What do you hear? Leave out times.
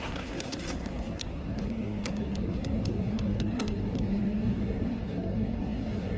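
Rushing river water at the bank.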